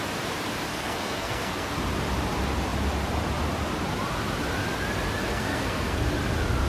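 Steady outdoor background noise, an even hiss. About two seconds in, a low rumble joins it, and near the end a faint tone rises and falls.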